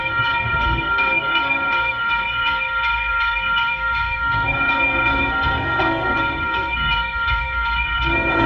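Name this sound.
crossing bell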